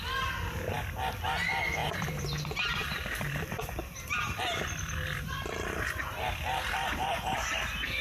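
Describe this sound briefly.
Grey crowned cranes and their month-old chicks calling while they forage: a run of short, repeated calls, some high and some low.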